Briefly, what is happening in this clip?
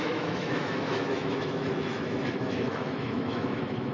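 Twin CFM56-7B turbofan jet engines of a Boeing 737-900ER at takeoff power as the airliner climbs out past and away.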